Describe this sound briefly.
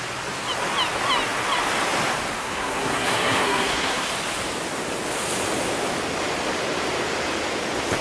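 Sea waves washing ashore in slow swells, with wind. Birds call over it.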